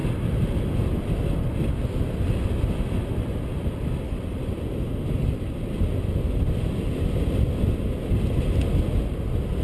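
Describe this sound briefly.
Wind rushing over the microphone of a camera on a moving bicycle, a steady low rumble.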